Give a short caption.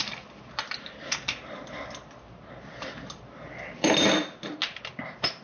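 Scattered clinks and knocks of tools and metal hardware being handled under a truck.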